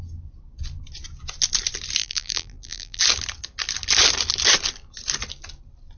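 Foil Pokémon booster pack wrapper being torn open and crinkled, a run of sharp rustling tears that starts about one and a half seconds in and dies away near the end.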